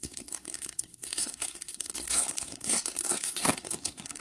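Foil-lined Stadium Club trading card pack wrapper being torn open and crinkled in the hands as the cards are pulled out: a dense, irregular crackling.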